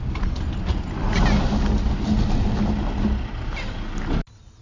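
Semi truck's diesel engine running loud as the truck moves off, with a brief hiss about one and a half seconds in. The sound cuts off suddenly about four and a half seconds in.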